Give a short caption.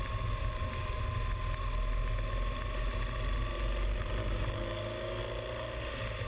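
Motorcycle riding at road speed: its engine runs under a heavy rush of wind on the microphone, and the engine note slowly rises and falls with speed through the curves.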